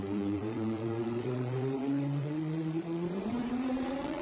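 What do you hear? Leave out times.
V10 engine of a swapped VW Golf running on a chassis dynamometer.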